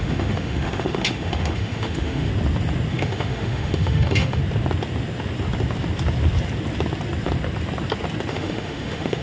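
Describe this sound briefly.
Eating sounds, soft chewing and a few sharp clicks, over a steady rain-like rushing noise.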